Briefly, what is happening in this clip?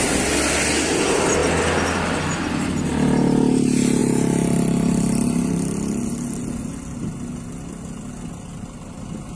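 A motor vehicle driving past close by on the road.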